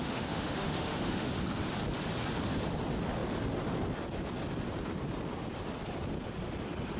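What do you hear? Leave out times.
A sailing yacht's bow pushes through heavy seas, with water rushing and spray splashing along the hull as strong wind buffets the microphone.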